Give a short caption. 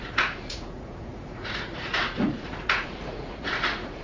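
Irregular handling noises.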